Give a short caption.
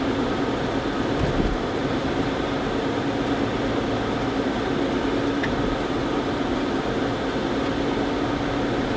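Car interior noise while driving on a wet, slushy road: steady engine and tyre hiss heard inside the cabin as the car pulls away from a stop.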